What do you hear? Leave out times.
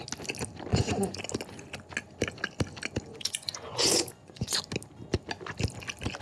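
A person eating thick jajangmyeon noodles in black bean sauce: wet chewing and lip smacks throughout.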